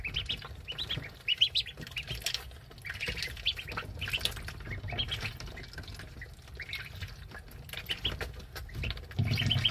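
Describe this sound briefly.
Eleven-day-old ducklings peeping in repeated runs of short high chirps, with scattered clicks and knocks as they dabble their bills in a shallow plastic water dish.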